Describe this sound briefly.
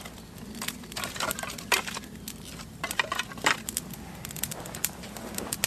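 Wood fire crackling, with irregular sharp pops and snaps.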